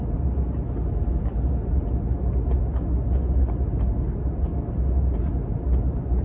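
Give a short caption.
Steady low room hum with scattered faint clicks from chopsticks and eating.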